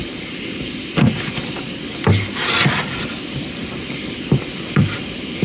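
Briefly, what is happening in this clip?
Chef's knife cutting a sweet pepper on a plastic cutting board.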